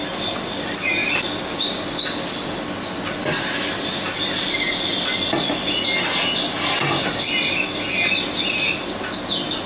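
A silicone spoon scooping fried herbs from a frying pan into an enamelled cast-iron stew pot and stirring, with soft scraping and three knocks of the spoon on the cookware, the loudest about six and a half seconds in. Small bird chirps repeat throughout.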